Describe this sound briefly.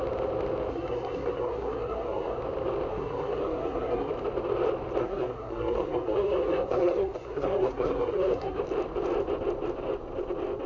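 Failing Mitsubishi 6A13 V6 engine heard from inside the car, running with a dense knocking rattle and clatter.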